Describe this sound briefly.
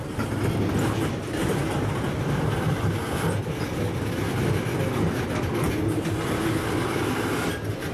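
A passenger train rolling past, its wheels rumbling steadily on the rails with repeated clicks over the rail joints.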